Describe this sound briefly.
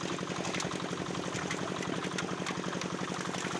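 A small engine running steadily with a fast, even beat, over splashing from fish thrashing in a net drawn close to the bank, with occasional sharp knocks.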